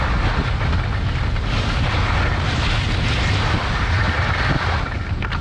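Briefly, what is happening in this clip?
Wind buffeting a GoPro's microphone at skiing speed, a constant low rumble, with the hiss of skis sliding and scraping over packed snow.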